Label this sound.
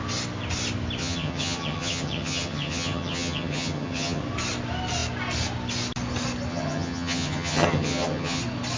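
spray can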